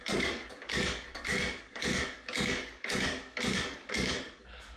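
Recoil pull starter of a high-compression Zenoah G23LH two-stroke scooter engine being yanked over and over, about two quick pulls a second, eight in all, stopping near the end. The engine does not fire.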